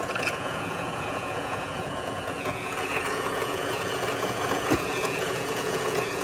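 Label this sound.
espresso machine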